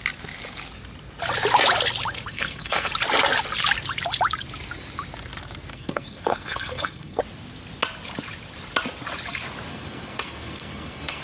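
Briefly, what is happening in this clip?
Water splashing and trickling as a plucked duck carcass is washed by hand on a steel plate.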